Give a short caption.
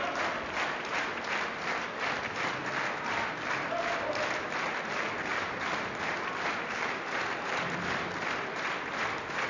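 Large theatre audience applauding steadily, the many hand claps merging into an even pulse.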